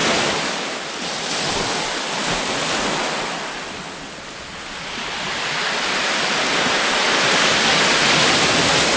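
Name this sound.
waves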